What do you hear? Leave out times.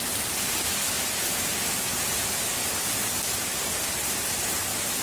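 Heavy rain falling steadily: a dense, even hiss with many scattered, close drop splats.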